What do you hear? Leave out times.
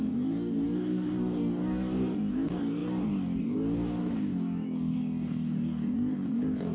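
Can-Am Renegade XMR 1000R's Rotax V-twin engine with an MPP exhaust, heard from the rider's seat. It runs at a steady cruise.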